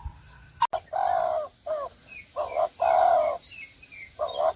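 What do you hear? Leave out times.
Greater coucal calling.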